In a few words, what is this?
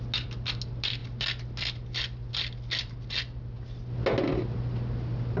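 pepper grinder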